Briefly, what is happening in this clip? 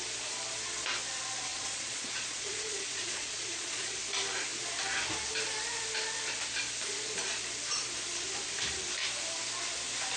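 Meat frying in a pan with a steady sizzle, with a few sharp clicks breaking through.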